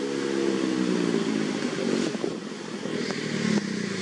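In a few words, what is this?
motorcycle engine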